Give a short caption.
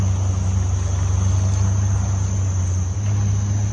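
Longtail boat engine running with a steady low drone that shifts slightly in pitch a few times.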